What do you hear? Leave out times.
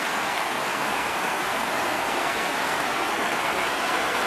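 Creek in flash flood.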